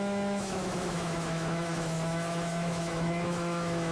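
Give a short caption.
Electric centrifugal juicer's motor running with a loud, steady whine, its pitch sagging and recovering several times as celery and lime are pushed down the chute and load the spinning basket.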